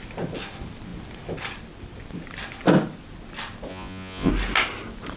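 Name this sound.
plastic beads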